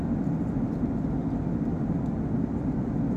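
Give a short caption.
Steady cabin noise of a Boeing 737 airliner in cruise: engine and airflow noise heard inside the cabin as an even, low rush.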